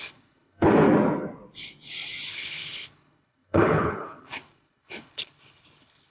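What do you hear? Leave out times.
Aerosol cleaner sprayed onto a magnetic particle test sample: a short spurt, a loud knock, another short spurt.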